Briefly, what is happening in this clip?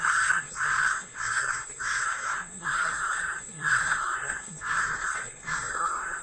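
A crow cawing in repeated runs: a short run of about five caws, three more after a pause.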